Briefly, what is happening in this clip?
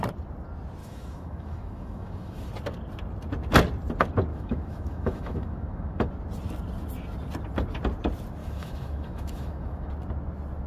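Hard plastic knocks and clicks from a 2009 Chevy Cobalt's headlight assembly being gripped and pulled at in its mounting.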